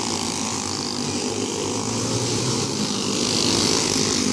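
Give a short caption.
A pack of racing go-kart engines running at high revs together, the combined sound swelling and fading several times as the field comes past and goes round the far side of the track.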